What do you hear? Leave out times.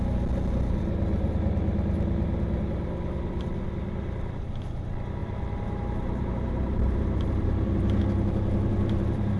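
Engine of a Mercedes-Benz Citaro Facelift city bus running steadily while the bus stands still, idling, with a deep rumble that swells slightly now and then.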